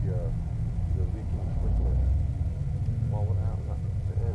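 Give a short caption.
A steady low rumble with a hum, like a motor running, under faint, indistinct talk.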